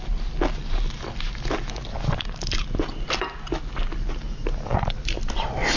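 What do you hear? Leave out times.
Close-miked eating of a pizza slice: chewing with many small wet clicks and crackles.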